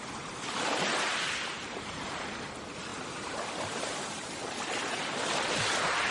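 Sea waves surging and washing against a rock, with two larger swells, one about half a second in and a louder one about five and a half seconds in.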